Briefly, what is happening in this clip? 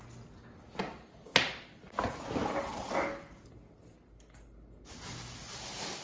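A black plastic trash bag being prodded with a stick across a tile floor: a few sharp knocks.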